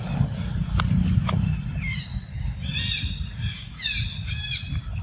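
Birds chirping, with a quick run of short chirps in the middle, over a steady low rumble.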